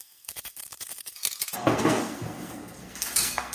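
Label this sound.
sheet metal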